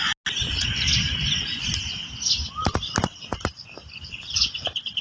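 Insects and birds chirping in open farmland, with a fast run of evenly spaced chirps near the end. A low rumble runs underneath, and a few loud sharp clicks or knocks come about three seconds in.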